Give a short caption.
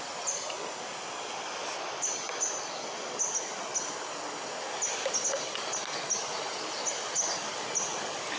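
Outdoor forest ambience: a steady hiss with short, high chirps repeating at irregular intervals and several sharp clicks.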